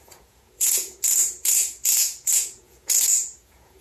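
Ratcheting clicks from the twist base of a Revlon Kiss Cushion Lip Tint pen being cranked to push the tint up to its cushion tip: six short clicking turns, about two a second.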